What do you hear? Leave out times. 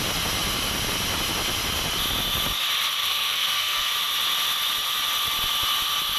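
ATLAS band sawmill running, its motor and spinning blade giving a steady loud hiss with a high whine.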